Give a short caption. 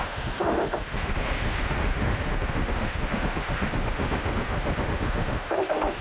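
Potato wedges and chicken escalopes frying in oil in two pans on gas burners, a steady sizzling hiss as they brown.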